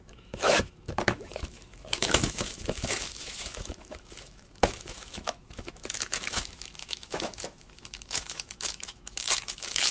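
Clear plastic wrapping on a 2016 Panini Gala Football trading-card box being crinkled and torn open by hand, in irregular rustling bursts with a few sharp clicks.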